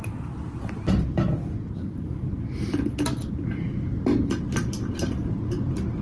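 A few light knocks and clicks over a low room hum: two knocks about a second in, a sharper one just past the middle, then a quick run of small ticks.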